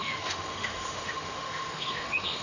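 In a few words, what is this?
bird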